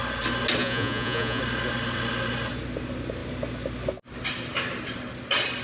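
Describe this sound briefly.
Steady low hum of café equipment, with light clicks and knocks of bottles and glassware being handled as the espresso bar is cleaned.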